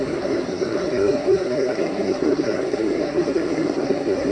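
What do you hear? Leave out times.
Electric locomotive running with a steady hum at a station.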